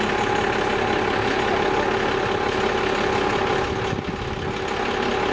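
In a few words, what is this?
engine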